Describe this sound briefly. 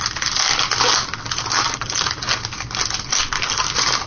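Foil trading-card pack wrapper crinkling and tearing as it is opened by hand, an irregular run of sharp crackles and short rustles.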